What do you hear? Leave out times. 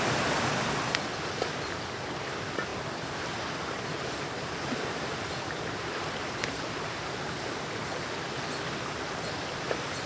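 Steady rushing of running water.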